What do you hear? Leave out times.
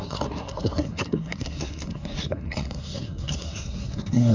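Bulldog-type dog chewing and biting into a whole raw black chicken carcass: irregular wet crunching and tearing close up.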